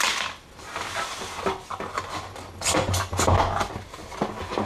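Cardboard packaging being handled: rustling, scraping and several knocks as a cardboard insert is lifted out of a box, the loudest knock about three and a half seconds in.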